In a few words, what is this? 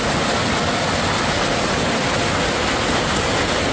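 stream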